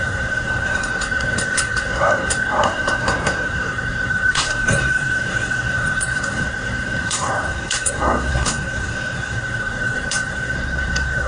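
Stick-welding attempts with a welding rod: scattered sharp ticks and crackles as the rod is struck to start an arc, with one louder snap about four and a half seconds in, over a steady high tone.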